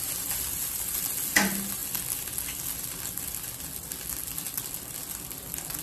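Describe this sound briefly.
Rice frying in a nonstick pan.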